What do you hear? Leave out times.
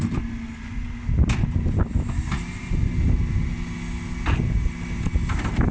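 Dennis Eagle Elite 6 refuse lorry's diesel engine running at the kerb.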